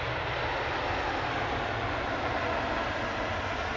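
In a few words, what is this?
jet airliner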